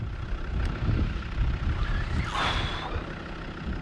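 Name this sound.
wind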